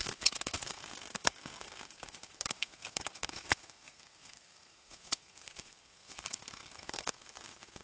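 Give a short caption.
Wheel nuts being threaded onto the wheel studs of an alloy wheel by hand: irregular small metallic clicks, taps and scrapes.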